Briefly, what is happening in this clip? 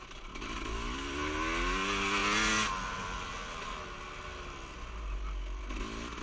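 An off-road vehicle engine revving up and down over and over as it is ridden.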